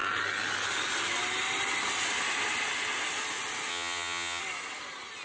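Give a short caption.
Makita GA9010C angle grinder with a bare spindle, switched on with a click and free-running at full speed with no load.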